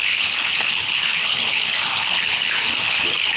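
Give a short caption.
Rohu fish steaks frying in hot oil in a pan: a steady, even sizzle.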